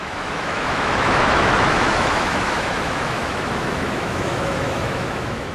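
Steady rushing noise with no tone or rhythm in it, swelling in over about two seconds and fading out near the end.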